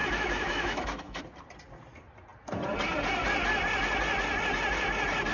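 International Harvester TD-9 crawler's engine being turned over by its starter, cranking with an even pulsing whine. The cranking stops a little over half a second in and starts again about two and a half seconds in as the engine is tried again.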